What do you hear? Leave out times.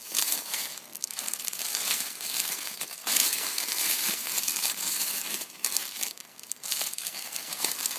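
Clear plastic sleeves around bunches of hydrangeas crinkling and rustling on and off as they are handled and packed into a cardboard box.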